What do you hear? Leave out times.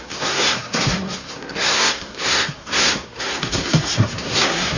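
White foam packing blocks rubbing and squeaking against the cardboard box as a boxed monitor is slid out.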